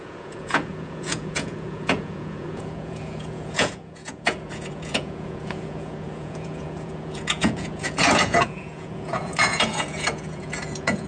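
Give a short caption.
Irregular metallic clinks and knocks from loose bolts and parts being handled against the engine mount bracket during a motor mount replacement.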